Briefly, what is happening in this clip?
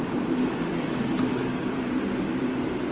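Steady machinery hum, such as workshop ventilation, with one even pitch.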